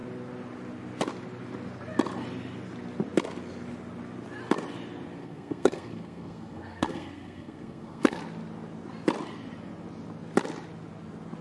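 A tennis rally: about ten sharp racket-on-ball strikes, starting with the serve and going back and forth roughly once a second. Crowd voices start to rise just before the end as the point finishes.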